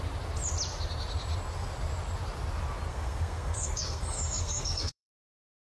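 Small birds chirping in short bursts of quick, high, downward-sliding calls, about a second in and again near the end, over a low steady rumble of outdoor noise. The sound cuts off suddenly about five seconds in.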